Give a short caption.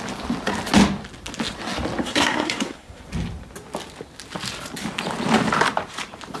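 Folded inflatable kayak hull of coated fabric being unrolled on concrete: irregular rustling with a few soft thumps as the folded sections flop open, and some footsteps.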